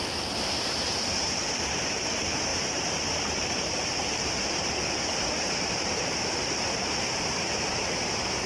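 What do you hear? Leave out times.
Spring water flowing fast and shallow over rocks: a steady, even rush of water.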